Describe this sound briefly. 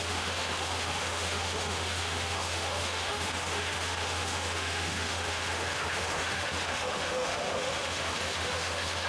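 Gold-mining trommel running: a steady low drive hum under the dense hiss of water spray and material churning in the turning drum, with the drum's gear drive working.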